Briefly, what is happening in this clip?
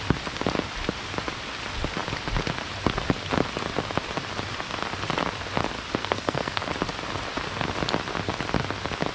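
Monsoon rain falling steadily, with many short, sharp drop hits close by.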